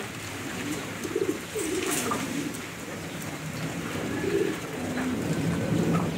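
Several domestic pigeons cooing, with low, overlapping coos that go on without a break.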